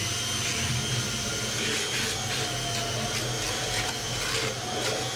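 A high-speed electric motor spins up and runs at a steady high whine, with scattered light clicks over it.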